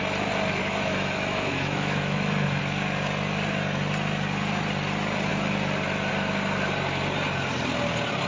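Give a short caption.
Off-road vehicle engine running steadily at low revs as it crawls down a rough dirt track.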